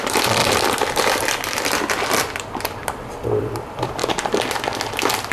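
Plastic bag of tortellini crinkling and crackling as hands twist, squeeze and pull at its top, trying to tear it open by hand. The crinkling is dense and irregular, with a short lull about three seconds in.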